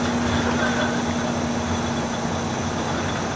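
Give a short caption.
Volvo B6BLE single-deck bus under way, heard from inside the passenger saloon: steady engine and road noise.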